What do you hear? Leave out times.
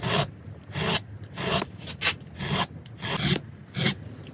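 Small hand file filing the ends of newly installed guitar frets along the edge of the fingerboard, taking off their sharp edges.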